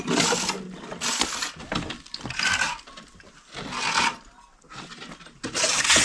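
Steel trowel scraping and spreading gritty cement mortar on top of a block wall, in five or six separate strokes; the last stroke, near the end, is the longest and loudest.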